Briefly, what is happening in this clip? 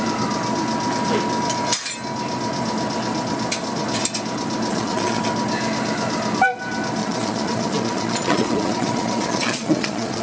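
Ōigawa Railway ED90 rack electric locomotive standing close by, running with a steady hum and a thin, steady high whine.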